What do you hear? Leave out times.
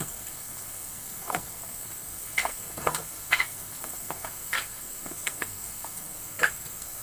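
Garlic paste, whole dried red chillies and whole garam masala frying in hot oil: a steady sizzle.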